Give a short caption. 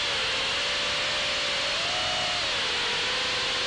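Brushless motors and propellers of an FPV quadcopter whining steadily, heard up close from the onboard camera, the pitch rising and falling with the throttle over a constant rushing hiss.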